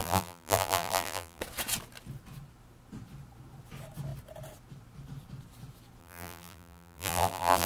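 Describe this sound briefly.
Rustling and crinkling of paper shred and packaging as items are handled in a cardboard box, in irregular bursts.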